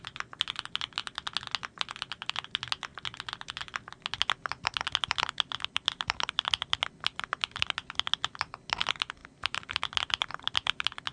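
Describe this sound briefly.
Typing test on a Klein Mont Cervin custom mechanical keyboard fitted with Kinetics Candy Vanilla switches.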